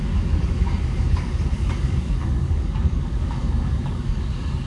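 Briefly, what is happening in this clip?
Steady low rumble of tyres and engine heard from inside a car cruising on a freeway.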